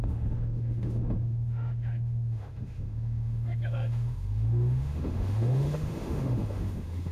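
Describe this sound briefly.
Jeep Grand Cherokee engine idling steadily.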